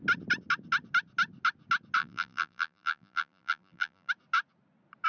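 Primos Bamboozled glass pot turkey call worked with a bamboo striker, cutting: a fast run of short, sharp clucks, about five a second, imitating an excited hen turkey. After a brief pause a louder, longer note comes near the end, and the clucks start again.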